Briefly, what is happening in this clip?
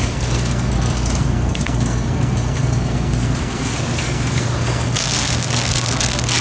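Supermarket background noise: a steady low hum.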